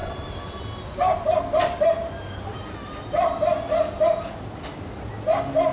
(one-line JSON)
{"title": "Bahitgul Boutique-Hotel, Bakhchsysaray, Crimea, Ukraine - street dogs, wild birds and other guests - from day to night", "date": "2015-07-17 11:00:00", "description": "11am an 11pm: same place (at svetlana's favourite Tatar hotel), glued together. All plants, animals, weather, honking cars, hotel-guests and radio-programs communicate with one-another. Does the zoom recorder reveal that?", "latitude": "44.75", "longitude": "33.88", "altitude": "225", "timezone": "Europe/Simferopol"}